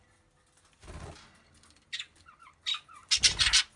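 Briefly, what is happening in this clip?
A small flock of budgerigars chattering and squawking in short bursts of calls with pauses between. A few louder flutters of wings sound close by.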